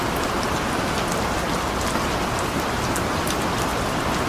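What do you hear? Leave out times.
Steady rain falling, an even hiss with many separate drops ticking sharply through it.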